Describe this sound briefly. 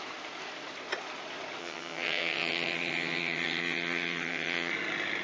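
Boat engine with water wash.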